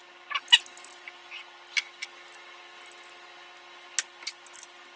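Scattered small clicks and clinks of a router bit, collet and wrench being handled while the bit and collet are swapped in a CNC router's spindle: a quick cluster about half a second in, then single ticks every second or two.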